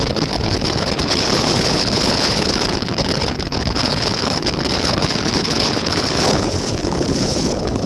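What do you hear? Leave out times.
Engine and pusher propeller of a Pegasus Quantum 912 flexwing microlight trike running steadily in flight, its Rotax 912 four-cylinder engine buried under heavy wind rush on the microphone.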